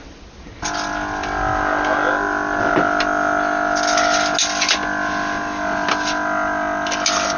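A steady machine hum made of several fixed tones starts abruptly about half a second in, from equipment in a boat's technical room, with a few sharp clicks and knocks around the middle.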